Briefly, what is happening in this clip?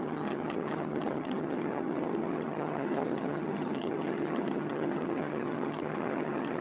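Steady rumble and rattle of a miniature passenger car's wheels rolling along the track, heard from on board.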